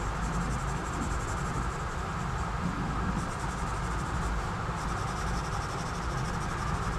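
Green coloured pencil scratching on paper as it shades in colour, over a steady low background hum.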